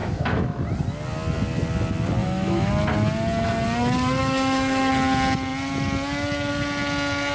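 Radio-controlled floatplane's motor and propeller whining as it throttles up for its takeoff run across the water. The pitch wavers at first, climbs in steps, then holds steady as the plane lifts off and heads away.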